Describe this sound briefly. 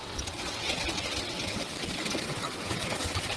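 OO gauge model train running along the track past the camera.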